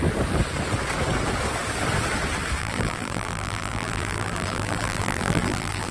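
Steady rushing spray of a ute's tyres churning through mud and standing water, mixed with wind rush on the microphone.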